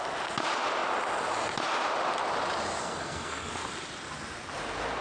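Two gunshots about a second apart, each sharp crack followed by a long rolling echo, with fainter distant pops around them.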